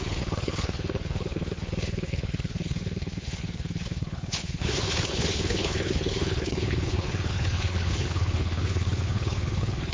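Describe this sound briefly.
Small ATV engine running steadily as the quad rides a dirt trail.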